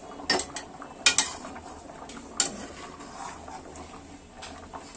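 A spatula stirring thick curry in a metal kadai, scraping and clinking against the pan, with several sharp clinks, the loudest a little over a second in.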